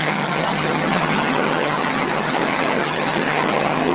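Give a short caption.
Steady rushing outdoor background noise.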